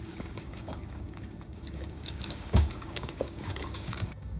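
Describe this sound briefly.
A cat chewing dry kibble from a ceramic bowl: small, irregular crunches and clicks.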